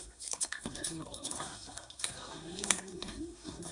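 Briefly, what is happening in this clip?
Small dog chewing a dental chew, faint irregular crunches and sharp clicks as its teeth break the chew.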